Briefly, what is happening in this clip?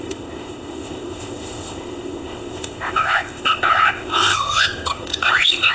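White cockatiel whistling in runs of short, quickly bending notes, in three spells with short pauses between them.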